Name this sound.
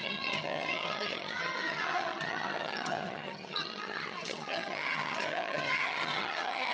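basketball game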